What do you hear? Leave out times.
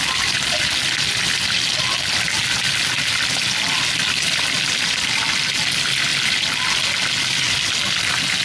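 Batter-coated chicken wings deep-frying in hot oil: a steady hissing sizzle with fine, continuous crackling.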